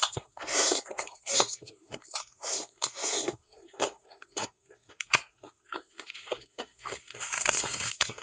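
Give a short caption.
A person chewing food close to the microphone: a steady run of small wet chewing clicks.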